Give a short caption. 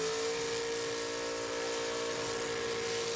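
Lifted mud truck's engine held at high revs while its big tires spin against the tow strap's load.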